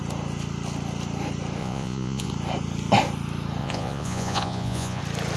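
A steady low hum, with one brief knock about two and a half seconds in.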